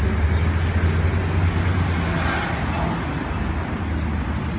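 Road traffic: a steady low engine rumble, with a brief hiss about halfway through.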